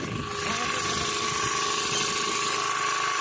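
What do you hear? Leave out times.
Small engine aboard an outrigger fishing boat, running steadily.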